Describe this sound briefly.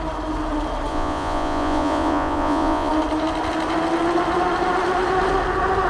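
Fat-tire e-bike at speed on pavement: a steady whine from its drive and fat tyres that wavers slightly in pitch, over a low rumble.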